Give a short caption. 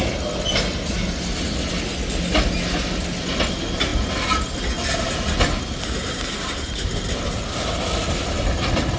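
Tank cars of a freight train rolling past close by: a steady rumble of steel wheels on rail, with clicks as the wheels cross rail joints and a few faint, brief wheel squeals.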